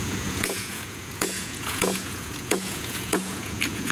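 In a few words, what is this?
chopping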